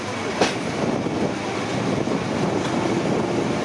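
Passenger train moving out of a station, heard from an open carriage window: a steady rumble of wheels on the rails, with two sharp clicks in the first second.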